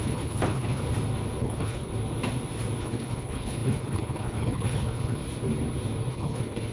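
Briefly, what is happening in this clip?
Steady low machine hum, with a few light knocks.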